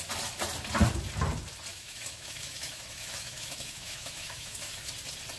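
Food sizzling in a frying pan as it is reheated on the stove, with a few knocks about half a second in, the loudest a dull thump.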